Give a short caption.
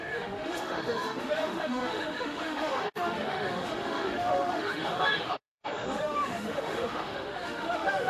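A crowd of people talking over one another outdoors, many voices at once with no single clear speaker.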